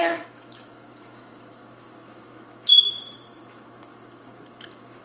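Crab legs being snapped and eaten at a table: faint small shell crackles, a short vocal sound right at the start, and a sharp click with a brief ringing tone a little over two and a half seconds in.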